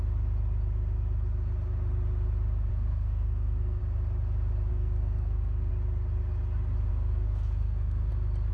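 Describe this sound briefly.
Fishing boat's engine idling, a loud, steady low drone with a constant hum on top.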